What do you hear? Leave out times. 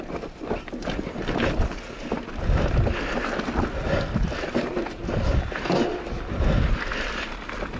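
Focus SAM2 enduro mountain bike running down a rough trail: tyres on dirt and rock, with frequent knocks and rattles from the bike over the bumps and gusts of wind on the microphone.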